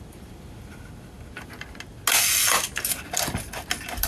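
Nikon S rangefinder's cloth focal-plane shutter fired at a slow speed: a sharp click, about half a second of the slow-speed escapement buzzing, then the closing click, followed by a few faint clicks. The shutter is freshly overhauled with new curtains and running properly.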